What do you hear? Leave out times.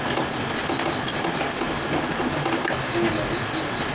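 A spoon stirring chunks of eggplant in tomato masala in an unglazed clay pot, with irregular scrapes and knocks against the pot's clay sides.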